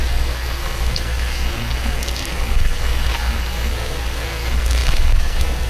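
Low steady electrical hum with a faint high whine, and a few soft scattered clicks; no speech.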